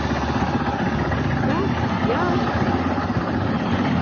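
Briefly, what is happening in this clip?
Dual-sport motorcycle engines idling steadily, with faint voices in the background.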